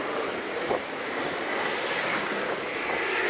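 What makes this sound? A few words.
car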